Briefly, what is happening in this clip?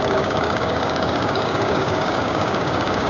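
Fishing boat engines running steadily across the water, a low hum with a thin steady whine above it.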